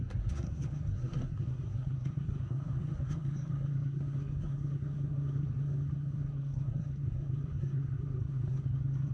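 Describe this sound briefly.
Small motorcycle engine of a motor tricycle running steadily under way, heard from inside the passenger cab.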